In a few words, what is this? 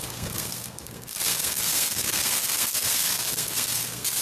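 plastic bag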